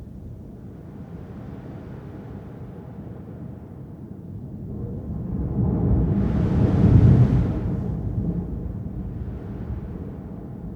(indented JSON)
{
  "title": "Ana'ana Point, Tamakautoga, Niue - Ana'ana Point Blowhole",
  "date": "2012-06-14 20:00:00",
  "latitude": "-19.09",
  "longitude": "-169.94",
  "altitude": "21",
  "timezone": "Pacific/Niue"
}